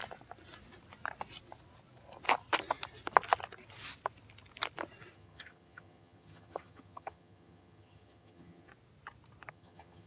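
Hands fastening a minimalist strap sandal: webbing straps sliding and the plastic clip buckle being handled, heard as scattered clicks, taps and rustles. The sharpest clicks come in a cluster about two to three and a half seconds in, with fewer, smaller ticks later.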